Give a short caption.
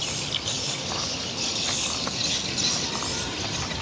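Steady high chirping of insects and birds.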